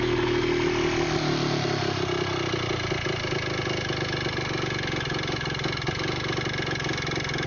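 Yamaha Blaster 200's two-stroke single-cylinder engine running at a high idle, its revs sinking slowly over the first two or three seconds and then settling into an uneven, pulsing idle. The owner wonders whether the throttle is sticking open.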